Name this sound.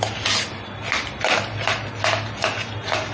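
spoon and bowl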